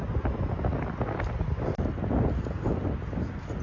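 Wind buffeting the microphone outdoors: an uneven, rumbling noise with a brief dropout about halfway through.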